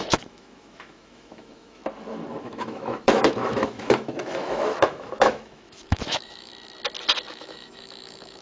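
A plastic time clock terminal being handled and turned over on a wooden table: scraping and rubbing with sharp knocks and clicks. The noise is busiest in the middle, with a few low thuds of the unit against the table.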